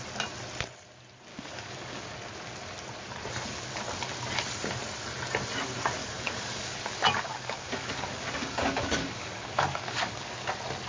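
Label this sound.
frying food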